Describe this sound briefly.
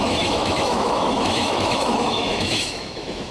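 Container freight train hauled by a JR Freight EH500 electric locomotive passing close by: a steady loud rumble with a continuous clatter of wheels over the rail joints.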